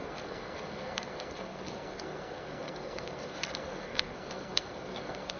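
A few faint, sharp little clicks and handling sounds as fingers work a laptop hard drive in its rubber jacket loose from the plastic drive bay, over a steady low hiss.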